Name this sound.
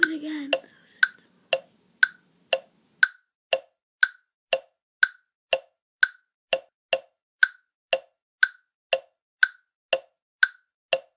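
clock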